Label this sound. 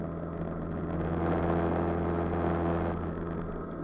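scooter engine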